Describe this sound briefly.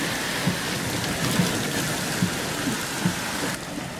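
Heavy thunderstorm squall rain and wind beating on a car, with scattered heavier drops knocking on the body.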